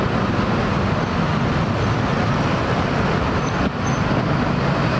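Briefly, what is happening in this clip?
Steady noise of dense, slow-moving street traffic: many motorcycles and cars running close by, with no single vehicle standing out.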